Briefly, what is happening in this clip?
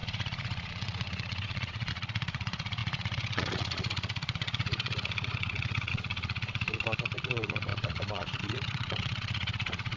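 An engine running steadily at a constant speed, a low even hum with a hiss over it, with no change in speed.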